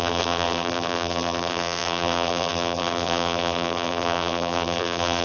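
Food frying in a pan on a gas stove under a steady rushing noise that holds evenly throughout.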